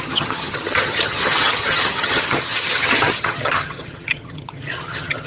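Tissue paper and a paper gift bag rustling and crinkling in an irregular run of crackles as hands dig through the bag.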